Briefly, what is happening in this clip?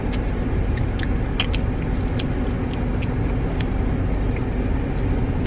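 Steady low rumble of a car heard from inside the cabin, with a faint steady hum and a few light clicks.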